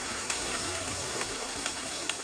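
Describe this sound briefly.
Milling machine spindle running as a large end mill cuts across an aluminium block.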